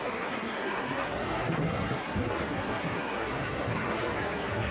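Steady rush of a swollen, fast-flowing river in flood, with wind buffeting the microphone.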